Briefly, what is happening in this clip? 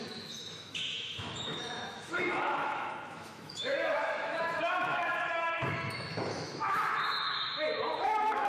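A basketball bouncing on a gym floor during play, with indistinct shouting and calls from players. The sound echoes around a large gymnasium.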